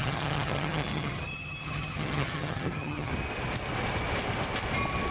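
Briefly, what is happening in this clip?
Two EMD diesel freight locomotives, an MP15AC and a GP38-2, approaching with their engines running in a steady low drone as they pull a string of freight cars.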